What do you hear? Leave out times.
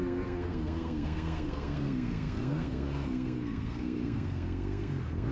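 2023 Honda CRF250R's single-cylinder four-stroke engine being ridden hard on a motocross track. The engine pitch climbs and drops over and over as the throttle is worked through the gears.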